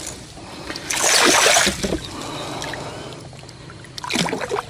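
A peacock bass splashing and thrashing at the surface as it is lifted out on a lip grip, loudest about half a second in, then quieter water sounds and a few light clicks near the end.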